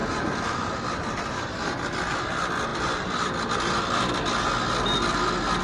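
Street popcorn machine running: a steady mechanical whirr with many small scattered clicks.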